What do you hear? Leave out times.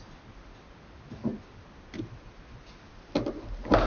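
Chef's knife slicing through a rolled log of puff pastry dough and knocking on a wooden cutting board.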